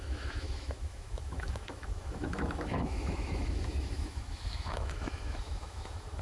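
Handling noise from a 1:50 scale diecast Kenworth T909 model being picked up and turned by hand on a metal checker-plate base. Scattered small clicks and knocks, two a little louder around the middle, over a low steady rumble.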